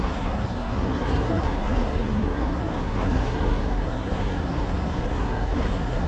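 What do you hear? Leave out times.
MSRTC bus engine and road noise heard from inside the cab, a steady loud drone while driving.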